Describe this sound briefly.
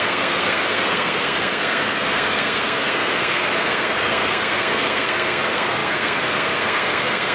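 Multi-head computerized embroidery machine running steadily at about 930 RPM, its row of needle heads stitching: an even, loud mechanical noise with a constant hum under it.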